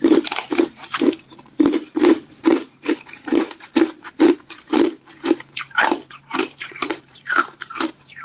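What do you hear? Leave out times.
Hard clear ice cubes being bitten and chewed in the mouth.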